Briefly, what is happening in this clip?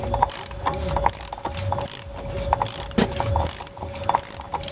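3/8-inch drive ratchet clicking in a series of short strokes as it turns an extension and cap wrench, tightening the canister oil filter housing on a Toyota Camry.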